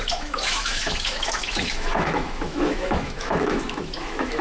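Broth sloshing and splashing in a large stockpot as a metal cup scoops and pours it, in short irregular strokes.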